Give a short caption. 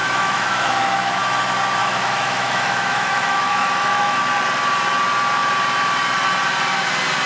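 Kubota compact diesel tractor pulling a subsoiler shank through soft, wet ground, its engine running steadily under load.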